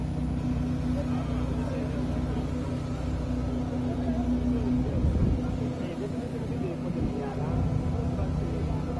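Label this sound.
engine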